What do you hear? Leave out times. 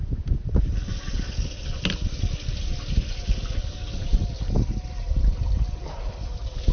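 Bass boat livewell pump spraying water into the livewell.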